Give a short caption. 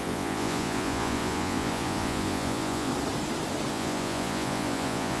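Woodland stream rushing, a steady noise of running water that rises and falls a little.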